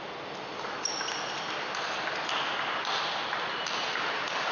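Table tennis ball clicking off the bats and the table during a serve and rally, in a steady run of sharp hits about two a second. A short high squeak comes about a second in.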